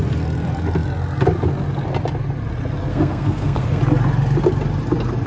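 A steady low engine hum, with scattered short knocks and clinks of a steel spoon and a plastic jug against the drink containers; the sharpest knock comes about two-thirds of the way through.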